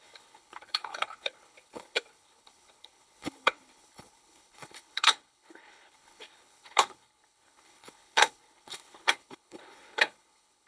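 Sharp clicks and knocks from hand work refitting a Jeep Wrangler's grille and headlight trim: a scatter of small clicks, then about five loud snaps a second or so apart.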